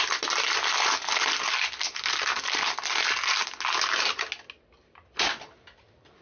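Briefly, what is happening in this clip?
Plastic parts of a disassembled Cherry computer keyboard handled with gloved hands.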